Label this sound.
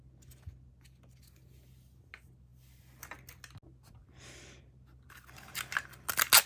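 paper tearing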